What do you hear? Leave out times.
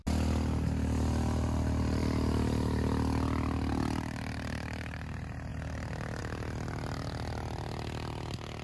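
Racing riding lawn mower's engine running hard close by, its pitch rising and falling as it is driven along a muddy trail.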